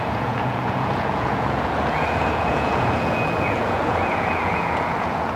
First Berlin wide call (I think) to give doctors, nurses, etc. a supportive applause from everyone.
Recorded from my balcony with Sony PCM D100.